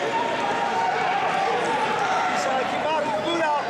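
Many voices shouting over one another at a wrestling match: spectators and coaches yelling encouragement to the wrestlers. A few single shouts stand out about three seconds in.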